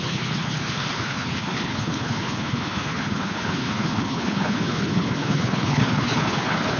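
Steady outdoor background noise: a low rumble with a fainter hiss above it, slowly growing a little louder, with no distinct events.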